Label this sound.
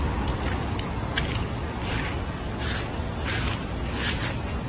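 footsteps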